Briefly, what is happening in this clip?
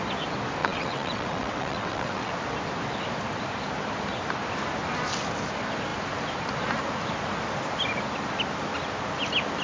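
Outdoor ambience.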